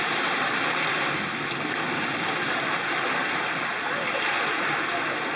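Small sea waves washing in over sand and around boulders at the water's edge: a steady rush of surf.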